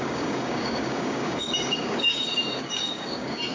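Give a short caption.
Freight train rolling on the rails with a steady rumble.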